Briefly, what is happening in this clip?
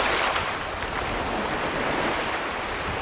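Small Baltic Sea surf washing over a stony beach and breaking around boulders, a steady rushing wash that swells and eases.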